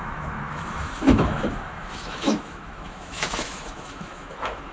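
Four or five scattered knocks and thuds, the loudest about a second in, from someone handling wire and moving about at a barn wall.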